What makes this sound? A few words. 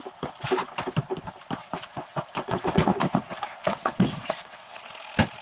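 spray paint can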